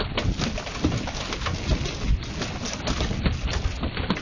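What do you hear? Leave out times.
Quarter-sized hailstones and rain pelting a wooden deck and yard: a dense, irregular patter of sharp clicks and knocks over a steady hiss of rain.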